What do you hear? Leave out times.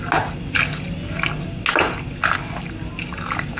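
Raw chicken being mixed by hand into a thick yogurt-and-spice marinade in a plastic tub: irregular wet squelching and squishing, with a few sharp clicks against the tub.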